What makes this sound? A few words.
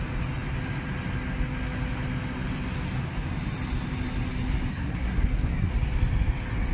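tractor engine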